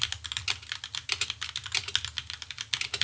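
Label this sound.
mechanical keyboard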